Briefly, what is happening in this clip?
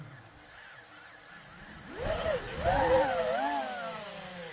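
FPV quadcopter's brushless motors and propellers whining, the pitch rising and falling with the throttle.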